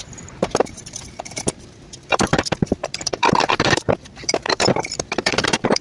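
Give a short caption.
Hammer striking aluminum scrap on the anvil of a cast-iron bench vise, breaking it up for melting, with metal pieces clinking.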